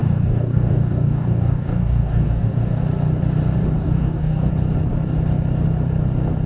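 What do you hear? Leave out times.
Motorcycle engine running at a steady, even pitch while riding along, with road noise underneath.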